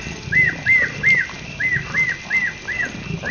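A night animal calling over and over: short chirps that each rise and fall, about two or three half a second in loose groups. Beneath them, faint low chewing and shuffling from lions feeding on a carcass.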